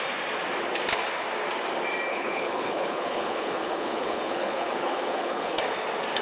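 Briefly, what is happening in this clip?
Open die forging hammer striking repeatedly.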